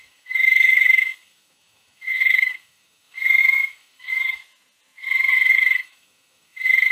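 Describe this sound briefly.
A woodpecker calling.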